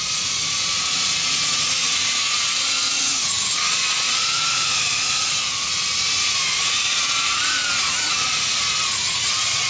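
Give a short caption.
Small ducted-prop FPV quadcopter flying: a high motor whine whose pitch rises and falls with the throttle, over a rushing hiss of prop wash.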